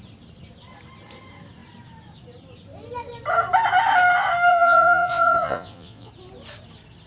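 A rooster crowing once, starting about three and a half seconds in, ending in a long held note of about two seconds that cuts off.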